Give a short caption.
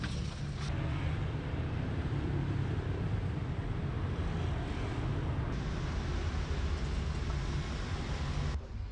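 Road traffic running past on a busy street: a steady low rumble of passing cars and motorbikes.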